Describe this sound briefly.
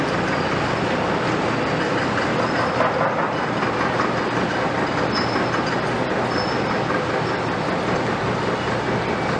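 Heavy construction machinery and trucks working: a steady, loud din of diesel engines and rumbling equipment, with faint short high squeals coming and going throughout.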